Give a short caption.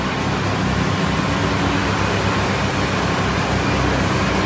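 Pressure washer running steadily: a constant engine drone under an even, broad hiss.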